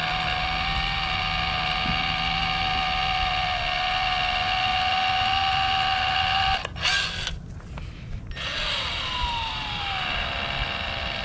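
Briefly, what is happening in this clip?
Small electric power tool motor running with a steady whine.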